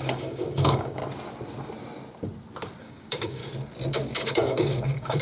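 A long metal screwdriver scraping and clicking against the inside of a metal drain pipe as it dislodges hair and gunk. The scrapes are irregular, with a quieter stretch in the middle and a quick run of sharp clicks near the end.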